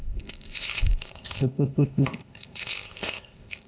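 Foil Pokémon booster-pack wrappers crinkling and rustling in irregular bursts as a mini tin is opened and the packs are taken out. A few short vocal sounds come near the middle.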